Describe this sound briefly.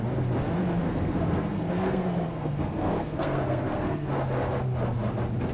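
Rally car engine heard from inside the cabin, revving up and dropping back again and again as the driver works through the gears on a gravel stage, over a steady rumble of tyres and gravel.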